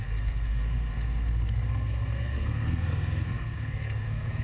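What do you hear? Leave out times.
Dune buggy's 1835 cc air-cooled VW flat-four engine running under way, its note shifting up and down several times as the throttle changes.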